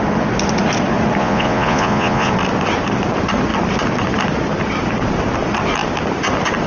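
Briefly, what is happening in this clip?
Baby squirrel feeding at a dropper tip.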